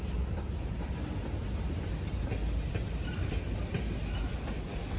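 Freight train's covered hopper cars rolling past close by: a loud, steady rolling noise of steel wheels on rail, with faint clicks now and then.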